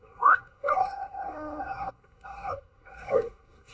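German shepherd whining: a sharp rising yelp about half a second in, then a long steady whine and two short falling whines.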